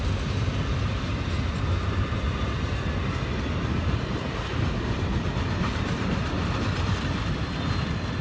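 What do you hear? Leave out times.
Office cars of a passenger-style train rolling past at close range: a steady rumble and rattle of steel wheels on the rails, with faint high wheel squeal.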